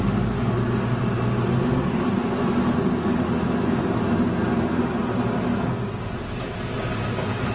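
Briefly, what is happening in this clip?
Freightliner Condor garbage truck's diesel engine running, heard from inside the cab.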